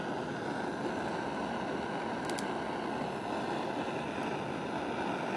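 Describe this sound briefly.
Handheld butane gas torch flame hissing steadily as it plays on an egg.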